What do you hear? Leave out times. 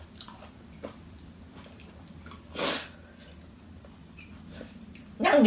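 A fork and spoon click softly on a plate while someone eats, with chewing.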